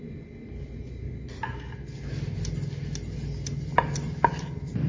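Wooden rolling pin rolling dough thin on a wooden board: a low rumble with a scatter of sharp clicks and knocks, the two loudest about four seconds in.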